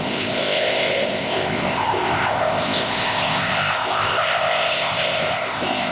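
Sisu race truck's diesel engine held at high revs, its pitch wavering slightly, while it spins donuts with its rear tyres screeching and hissing.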